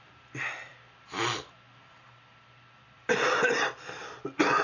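A man's voice, two short gasping in-breaths and then two loud sneezes, the first starting suddenly a little over three seconds in and the second just over a second later.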